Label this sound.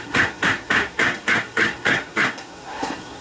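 screwdriver tapping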